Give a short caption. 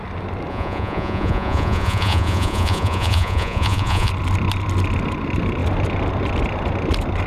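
A cross bike being ridden on a road.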